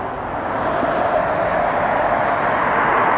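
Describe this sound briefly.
Road traffic: heavy lorries and cars passing on a wet road.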